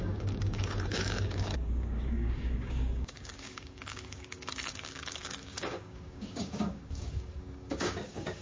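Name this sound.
foil packet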